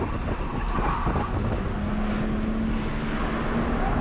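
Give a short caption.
BMW M140i's turbocharged 3.0-litre straight-six heard from inside the cabin, pulling under load on the road with loud tyre and road noise.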